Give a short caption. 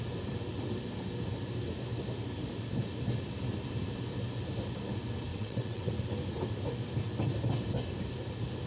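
Express passenger train running, heard from aboard a coach: a steady rumble of wheels on the track with clattering clicks over rail joints.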